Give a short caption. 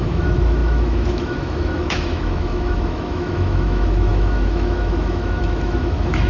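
Forklift running with a steady low rumble and hum while it offloads a pallet from a cargo van.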